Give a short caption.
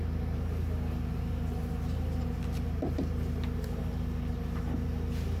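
Steady low electrical hum.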